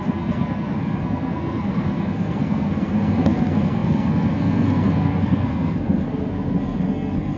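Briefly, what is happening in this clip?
Interior drivetrain noise of a 2011 NABI 40-SFW transit bus heard from the rear seats: the Cummins ISL9 diesel and ZF Ecolife six-speed automatic transmission running, with the transmission making most of the noise.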